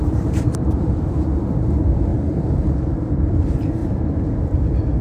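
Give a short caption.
Steady low rumble of road and engine noise heard from inside a moving car's cabin, with a few faint clicks.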